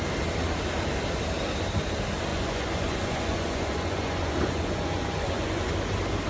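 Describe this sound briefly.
Jet-airliner noise on an airport apron.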